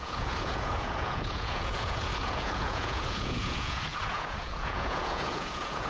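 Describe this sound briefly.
Wind rushing over the microphone of a skier moving downhill, with skis hissing and scraping over snow.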